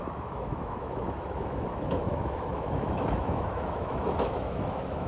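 Distant low rumble of a Boeing 777-300ER's twin GE90 jet engines on final approach, mixed with wind buffeting the microphone.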